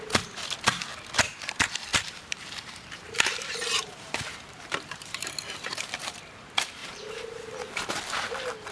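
Large bamboo culm being split lengthwise with a big knife: irregular sharp cracks and splintering snaps as the blade is driven in and the strips are pried apart. A low bird call repeats every few seconds behind it.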